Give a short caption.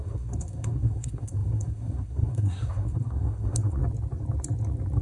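Wood fire burning in a brick cook stove's firebox: scattered crackles and pops over a steady low rumble.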